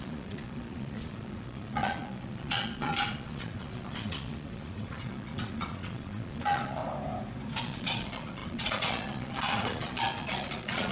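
A puppy pawing and tugging at an artificial ivy garland: irregular light clicks and rustles of the plastic leaves, coming in clusters.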